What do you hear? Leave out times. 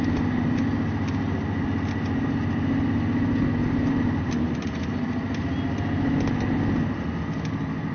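Caterpillar C13 ACERT diesel engine of a 2006 MCI D4500CL coach, driving through an Allison B500 automatic transmission. It runs at a steady drone.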